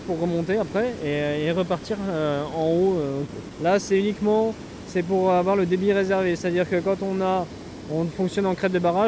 GME / Chermenil - Cornimont, France
Grand-Meix Electricité fait l'acquisition de la centrale de Cherménil en 1995.
19 October 2012, 09:30